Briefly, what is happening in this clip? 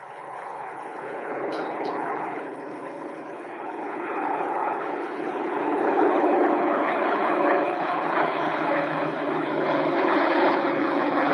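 Formation of Spitfires and Hurricanes flying over, their V12 piston aero engines running together in a steady drone.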